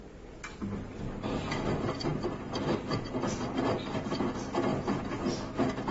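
Front-loading washing machine in its wash phase: after a click about half a second in, the drum motor starts with a low hum and the drum turns, tumbling and sloshing the wet laundry with soft irregular thumps and swishes.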